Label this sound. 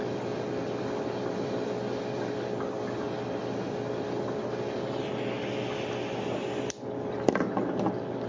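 gas torch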